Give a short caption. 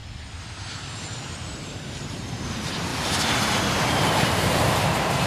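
Boeing 737-800 jet with CFM56 turbofan engines landing. The engine noise builds as it passes.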